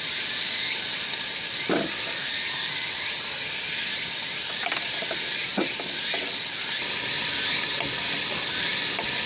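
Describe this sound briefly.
Steady sizzling of meat frying in a lidded pan, with scattered light clicks and knocks throughout.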